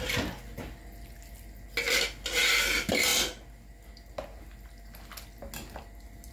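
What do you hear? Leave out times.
Wooden and metal spoons knocking and scraping against a glass bowl as a wet ceviche is mixed.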